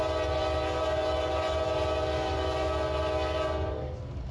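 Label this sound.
train horn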